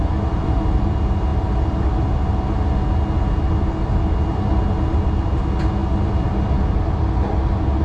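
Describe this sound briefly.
Class 442 electric multiple unit running along the line, heard from inside the driver's cab: a steady rumble of running noise with several steady hum tones from the electrical equipment and a few faint clicks.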